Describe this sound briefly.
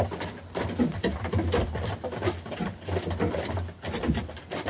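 Hens eating from a feed trough: many rapid beak taps as they peck the feed, with soft low clucking running under them.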